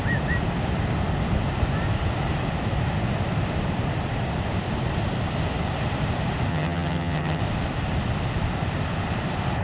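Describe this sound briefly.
Ocean surf rushing steadily at the shoreline, with wind buffeting the microphone.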